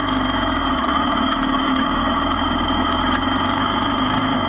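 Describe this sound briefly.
ATV engine running steadily at low trail speed.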